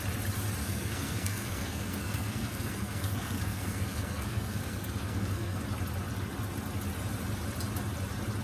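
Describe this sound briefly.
Spice-coated potato pieces deep-frying in hot oil in a saucepan, a steady loud sizzle.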